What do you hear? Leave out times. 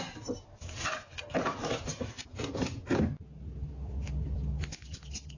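Plastic toiletry packets, bottles and containers being handled and set into organiser bins and a cabinet: quick rustles, clicks and taps.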